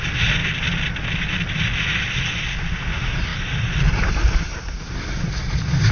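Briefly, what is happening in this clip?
Snow scraping and hissing under a board as it slides and carves down a groomed slope, swelling and fading with the turns, over a steady wind rumble on the camera's microphone.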